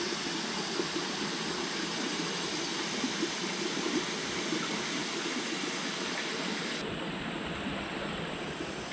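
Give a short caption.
Creek water running: a steady, even rush of flowing water.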